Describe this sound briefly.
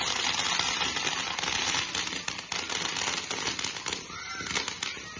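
Ground fountain fireworks spraying sparks.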